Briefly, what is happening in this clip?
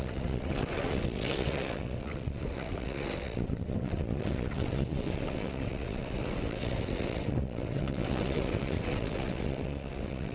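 Wind rushing over a body-worn microphone at skiing speed, a loud low rush that swells and eases, mixed with the hiss of skis sliding over snow.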